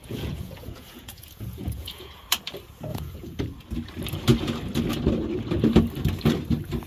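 Wind buffeting the microphone and river chop slapping against the side of a small metal fishing boat, with a few sharp knocks, the clearest about two and a half and three and a half seconds in.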